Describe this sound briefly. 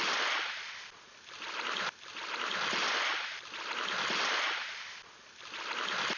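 Small sea waves lapping at the shoreline.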